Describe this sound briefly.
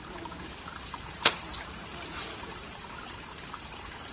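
Forest insects chirping steadily and high-pitched, one pulsing in a regular repeating beat over a continuous trill.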